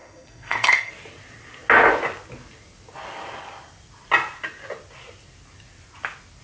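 A spoon and a silicone pastry brush spreading jam on a sponge cake sheet: a few light clicks and knocks of the utensils, the loudest about one and a half seconds in, with a soft brushing sound a little after.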